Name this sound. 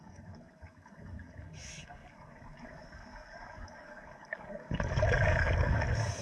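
scuba bubbles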